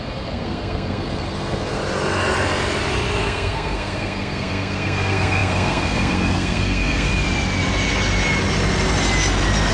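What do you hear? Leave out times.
Boeing 737-500 jet airliner passing low on final approach and landing.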